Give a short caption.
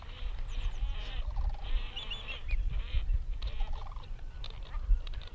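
A flock of geese honking in quick series of short, high calls that come again several times, over a constant low rumble.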